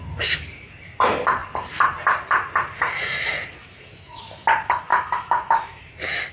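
Rottweiler puppies yipping and squeaking in short, quick strings as they play-fight: one run of yips about a second in, a drawn-out squeal, then another run about four and a half seconds in.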